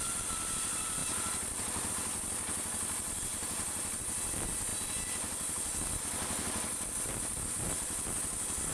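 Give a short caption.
Band sawmill running continuously as its blade cuts dry teak lengthwise into 2 cm boards: a loud, steady machine noise with a strong high hiss.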